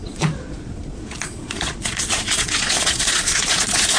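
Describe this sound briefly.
Trading cards and their foil pack wrapper being handled.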